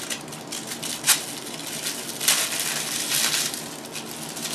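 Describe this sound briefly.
Light tissue packing paper crinkling and rustling in irregular bursts, with a few sharp crackles, as it is pulled off a boxed replica hammer. A steady low hum runs underneath.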